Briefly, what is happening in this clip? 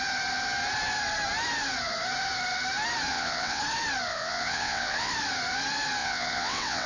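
FPV quadcopter's brushless motors and propellers whining, the pitch wavering up and down with the throttle as it flies.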